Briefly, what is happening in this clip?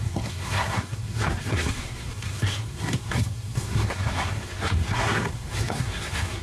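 Unpacking sounds: plastic bubble wrap crinkling and rustling, with parts knocking and scraping against a cardboard box.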